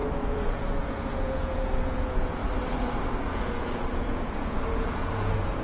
Linz, Österreich - offenes atelierfenster, sirenenprobe
atelierhaus salzamt: offenes atelierfenster, sirenenprobe
Austria, 10 January 2015